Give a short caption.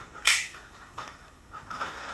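Small clicks and scraping of a gas magazine valve being turned with a valve tool and screwed into a plastic HPA adapter.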